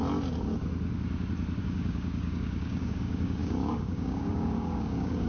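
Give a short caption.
ATV engines in deep mud: one engine revs up and down repeatedly as the quad pushes through the mud hole, over the steady running of another ATV nearby.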